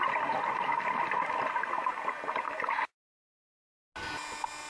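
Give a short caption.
Scuba diver's breathing heard underwater.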